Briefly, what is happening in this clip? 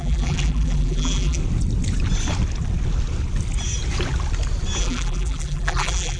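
Kayak paddling: double-bladed paddle strokes dipping into the water, with splashes and drips off the blades, over a constant low rumble.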